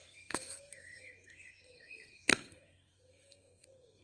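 Two sharp thuds of sneakers landing on brick paving, about half a second in and again, louder, about two and a half seconds in. Birds chirp faintly throughout.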